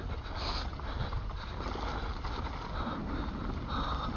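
Downhill mountain bike running fast down a dirt trail: wind rushing over the microphone, with the steady rumble and constant small knocks and rattles of the bike over rough ground.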